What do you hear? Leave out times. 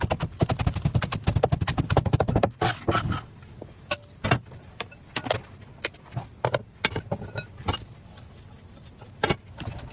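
A cleaver chops rapidly through green onions onto a wooden chopping board.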